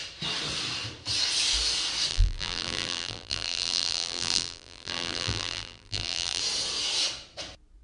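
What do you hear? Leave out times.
Metal hand plane taking shavings off a rough white oak board.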